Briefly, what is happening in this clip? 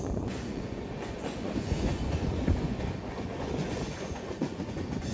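Passenger express train running on a curve, heard from an open coach door: a steady rumble of wheels on rail with clatter over the track.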